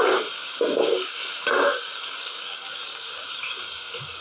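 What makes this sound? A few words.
frying pan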